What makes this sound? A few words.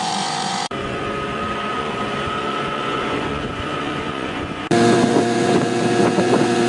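outboard motor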